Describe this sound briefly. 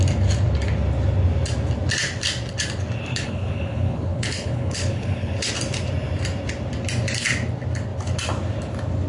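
Springfield 10mm pistol magazine being handled while its extension base plate and spring are fitted: irregular small clicks, clinks and scrapes of the parts, over a low steady hum.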